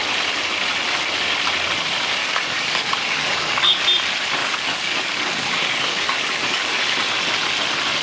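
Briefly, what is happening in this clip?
Pomfret fish deep-frying in a wide, shallow iron pan of oil: a steady sizzle.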